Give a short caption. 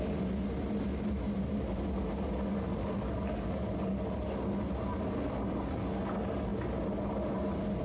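Loud, steady low rumbling drone with a sustained hum underneath, from the soundtrack of a Halloween projection show on a pirate ship.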